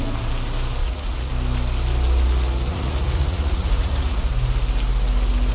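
Steady rain falling, an even patter, over a low deep hum that pulses quickly in the second half.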